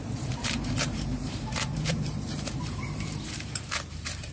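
A small knife slicing fresh leaves held in the hand, a quick series of irregular crisp cuts, with the pieces dropping into a wooden mortar. A low steady hum runs underneath.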